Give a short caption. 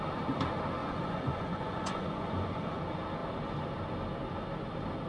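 Steady machinery hum and hiss inside a Mir deep-sea submersible.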